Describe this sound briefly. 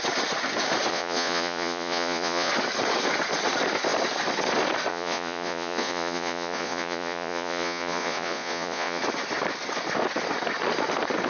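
Steam locomotive Pere Marquette 1225, a 2-8-4 Berkshire, running at speed: a loud, steady rush of exhaust and rolling train noise, heard from a car pacing alongside and mixed with that car's road noise.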